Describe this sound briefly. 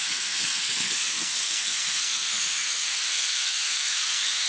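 Snowmaking guns running: a loud, steady jet-like hiss of compressed air and water.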